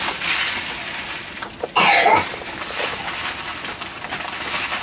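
Hot oil in a wok sizzling as ingredients are dropped in, with one loud cough about two seconds in.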